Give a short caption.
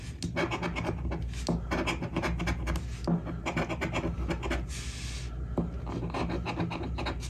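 A coin-style scratcher scraping the latex coating off a paper scratch-off lottery ticket in runs of quick, short strokes, with a few sharp clicks along the way.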